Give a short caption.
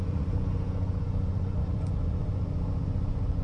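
Fishing boat's engine running steadily: a continuous low rumble with a steady hum.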